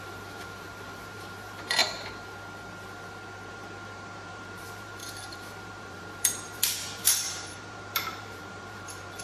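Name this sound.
metal tools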